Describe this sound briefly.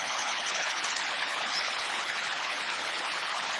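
Steady rain falling, an even hiss, with a few faint louder drop ticks here and there.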